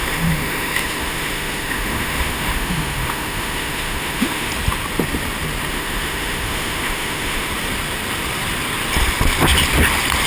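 Moving river water around a kayak on a small rapid, with a few faint paddle splashes. Near the end the sound grows louder, with low rumbling splashes and wind buffeting on the microphone as the kayak runs into broken whitewater.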